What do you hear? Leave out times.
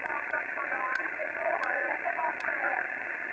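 Single-sideband voice from a distant station received on a Kenwood TS-480 HF transceiver on 20 metres. It is thin and band-limited, with no bass and nothing above about 2.7 kHz, heard through the DSP receive filter as its low and high cut are adjusted. Scattered sharp clicks run through it.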